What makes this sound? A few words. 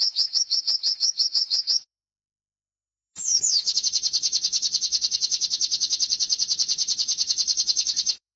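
white-eye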